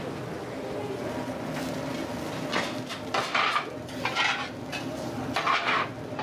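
Metal spatulas scraping and clinking on a teppan iron griddle, mixed with metal serving plates clattering. A sharp clank comes about two and a half seconds in, followed by several short runs of scraping and clinks.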